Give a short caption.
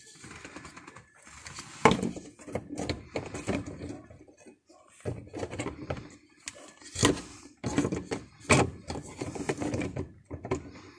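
Irregular clicks, taps and knocks from hands working around a car's plastic roof lamp.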